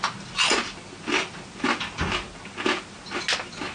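Crunching of a thick-cut potato crisp being chewed: a run of sharp, separate crunches, about two a second.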